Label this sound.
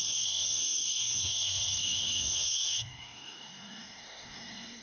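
rotary tool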